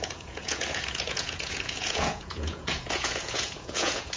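Plastic instant-noodle packet crinkling as it is picked up and handled, a quick run of crackles with one sharper snap about two seconds in.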